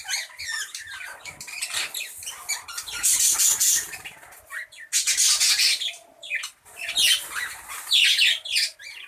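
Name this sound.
budgerigar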